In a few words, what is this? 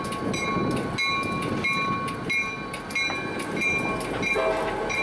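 crossing bell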